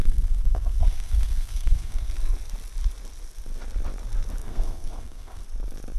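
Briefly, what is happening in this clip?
Meat sizzling in a steel skillet over campfire coals.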